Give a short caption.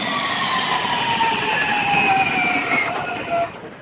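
Spring-charging motor of a high-voltage circuit breaker's operating mechanism whining as it winds up the closing spring.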